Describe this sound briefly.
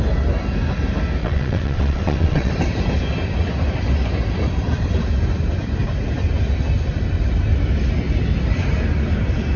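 A train's cars rolling past on the rails, a loud, steady rumble of wheels on track.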